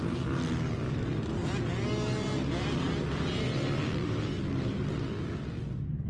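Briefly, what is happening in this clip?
Several small ATV engines running and revving together, their pitches rising and falling over one another.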